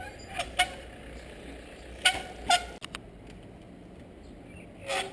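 Trials bike being hopped: a handful of sharp knocks as the wheels land, several with a brief high squeal, over a steady low hum of traffic.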